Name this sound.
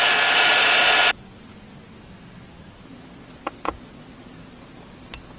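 rotary tool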